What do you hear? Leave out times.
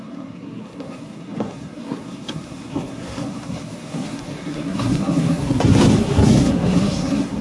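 A vehicle engine running with wind buffeting the microphone, as heard while riding in the vehicle.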